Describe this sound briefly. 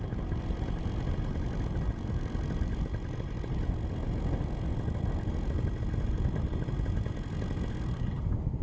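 Paramotor engine and propeller running under heavy wind rush on the microphone.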